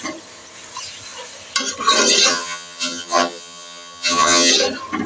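Steel ladle stirring and scraping raw meat chunks through hot oil and onions in an aluminium pot, the meat sizzling as it starts to sear. The stirring comes in three loud strokes, about two seconds, three seconds and four and a half seconds in.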